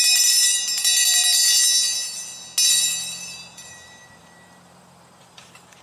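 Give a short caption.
A small hand-held bell rung with a quick run of repeated strokes.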